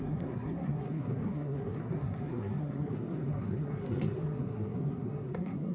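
A steady low mechanical hum with a constant drone, from the kitchen's running equipment, with a couple of light clicks near the end.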